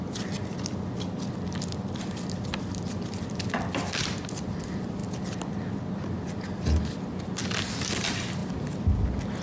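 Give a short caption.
Whipped slime (PeachyBbies Whipped Vanilla Sugar) squeezed and kneaded by hand, giving off soft squishes and crackles.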